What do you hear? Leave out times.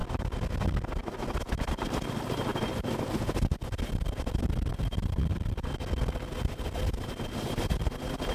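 Columbia 107-II Vertol tandem-rotor helicopter hovering with a sling-load long line: the rapid chop of its two rotors runs over a steady high whine from its twin turbine engines.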